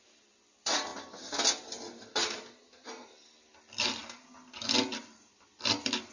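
A small stone scraped repeatedly across the rough surface of a dark grey rock: about eight rasping strokes, each under a second apart, starting about half a second in.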